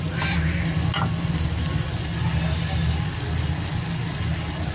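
Julienned taro frying gently in a metal pan with a faint sizzle while a spatula stirs it, with one sharp clink of the spatula against the pan about a second in, over a low steady hum.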